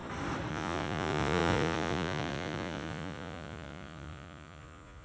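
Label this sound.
vehicle engine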